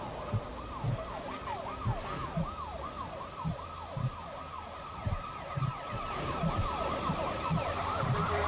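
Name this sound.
siren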